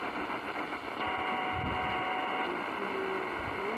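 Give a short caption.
Tecsun PL-450 portable radio being tuned in steps down the medium-wave band, its speaker giving out static and hiss.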